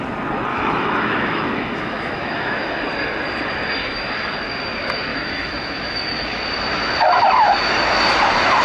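Transall C-160's twin Rolls-Royce Tyne turboprop engines running on approach and landing: a steady propeller roar with a high turbine whine. A short squeal comes about seven seconds in, and the engines run louder after it.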